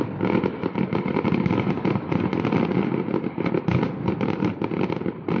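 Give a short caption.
Fireworks display.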